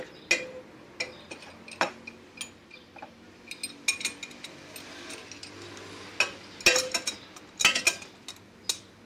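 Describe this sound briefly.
Ratchet wrench clicking as it turns two nuts locked together on a cylinder-head stud, working the stud out. The clicks come in quick irregular runs.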